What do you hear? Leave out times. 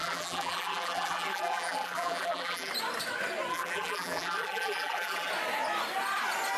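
A basketball being dribbled on a hardwood court in a crowded gym, under steady crowd chatter and shouting.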